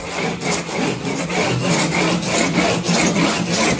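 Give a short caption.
A woodpecker perforating tool, a small wheel of spikes, rolled back and forth over a foam core sheet: a dense, rasping crackle as the spikes punch tiny holes in the foam.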